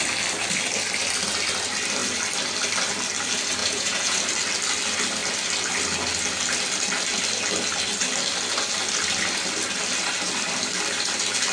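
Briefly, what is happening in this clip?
Bath tap running steadily, filling a bathtub: the stream pours into a thick mound of bubble-bath foam.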